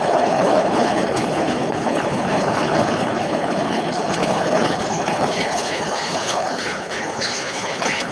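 Steady road noise of a vehicle driving at highway speed, heard from inside the cab: a dense rumble of tyres on the road surface. A sharp knock comes near the end.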